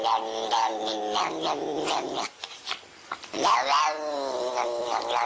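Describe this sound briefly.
Cat yowling in long, wavering calls.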